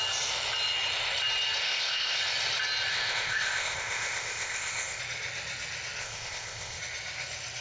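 HO scale model train running past at close range: a CN diesel locomotive followed by covered hoppers and boxcars rolling along the track. It is loudest about one and a half to two and a half seconds in, then gradually gets quieter as the locomotive draws away.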